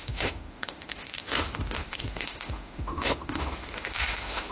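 Thick, crunchy partial-foam slime with foam beads being squeezed and kneaded by hand, giving irregular clicks and snaps, loudest a little past four seconds in.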